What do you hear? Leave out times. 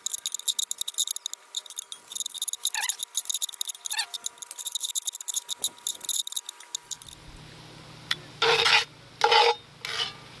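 Metal tongs scraping and clicking against a cast iron Dutch oven as sliced onions are stirred and sizzle in hot bacon grease and sausage fat.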